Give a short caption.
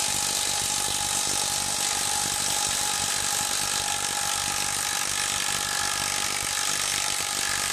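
YATO YT-82930 18V cordless impact wrench hammering steadily under load, with a constant motor whine, as it drives a long carpentry screw into a timber beam without a pilot hole.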